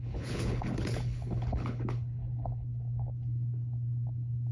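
Handling noise of a phone camera being moved and set in place: rustling and knocks for about two seconds, with one louder bump about one and a half seconds in. After that only a steady low hum with a few faint clicks remains.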